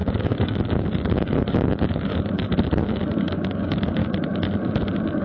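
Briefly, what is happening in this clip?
Wind rushing over the microphone of a camera riding on a moving bicycle, mixed with tyre and road noise.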